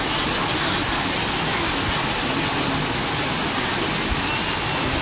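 Steady rushing of water, an even noise with no change in level.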